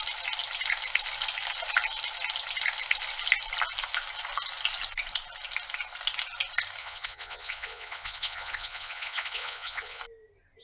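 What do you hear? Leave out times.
Battered food deep-frying in hot oil: a dense, steady crackle and sizzle of many small pops.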